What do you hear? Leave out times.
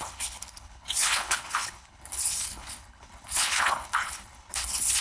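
Sheets of printed paper and cardstock rustling and sliding against each other as they are leafed through by hand, in short irregular bursts.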